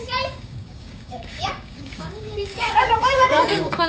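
Children's voices chattering and calling out while playing, louder in the second half.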